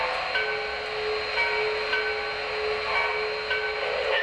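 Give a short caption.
Standing O-scale model steam locomotives with their sound and smoke units running: a steady hiss with light knocking.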